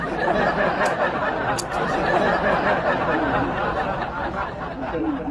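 Many overlapping voices chattering and laughing at once, starting abruptly and fading a little near the end.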